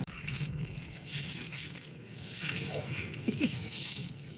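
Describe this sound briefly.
Outdoor wind noise on the microphone.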